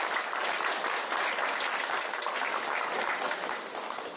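A hall audience applauding, a dense crowd of clapping hands that tapers off near the end.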